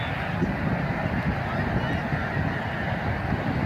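Wind buffeting an open-air phone microphone as a steady, uneven low rumble. A brief faint high tone sounds right at the start.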